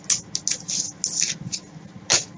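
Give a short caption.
Trading cards and packs being handled on a table: a quick run of short rustling swishes.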